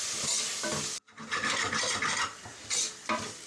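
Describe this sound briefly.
A spatula stirring and scraping onion and spice masala around an aluminium pressure cooker as it sizzles in hot oil with a little water just added.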